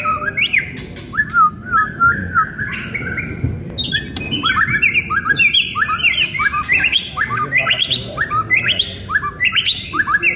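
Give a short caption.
White-rumped shama singing.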